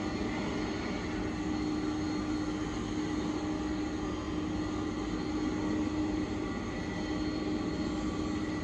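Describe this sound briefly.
Boeing 747-400 LCF Dreamlifter's turbofan engines running at idle: a steady rumble and whine with several held tones, a low hum the strongest.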